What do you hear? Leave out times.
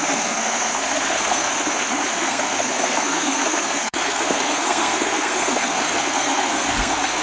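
Shallow rocky stream running steadily over stones, a constant rush of water.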